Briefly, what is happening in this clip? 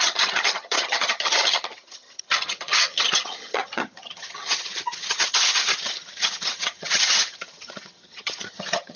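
Plastic bag crinkling, with scattered clicks and knocks, as a clamped handle mold is handled and lifted out of a metal pressure pot.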